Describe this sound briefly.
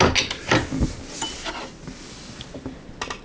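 Small clay teaware being handled and set down on a bamboo tea tray: scattered faint clicks.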